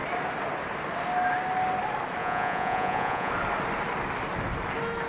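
Audience applauding, with a few short whistles over the clapping. Near the end a single steady, reedy note starts: a barbershop pitch pipe sounding the quartet's starting note.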